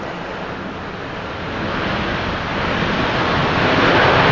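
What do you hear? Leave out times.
Boeing 787-9 jet airliner rolling out after touching down on a wet runway.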